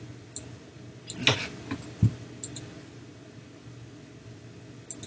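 A few sharp computer mouse clicks, some in quick pairs, spread across a quiet room, with a dull low knock about two seconds in.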